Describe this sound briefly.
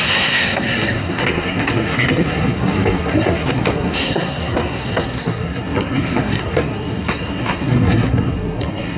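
Mount Hood Railroad passenger coaches rolling past, their wheels clicking over rail joints with a steady rumble.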